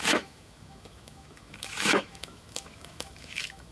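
Two short rustling crunches about two seconds apart, each swelling quickly to a sharp peak, from fresh leafy vegetables being handled, followed by a few small light ticks.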